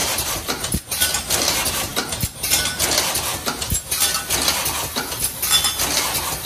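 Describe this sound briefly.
Automatic ear-loop face-mask making machine running.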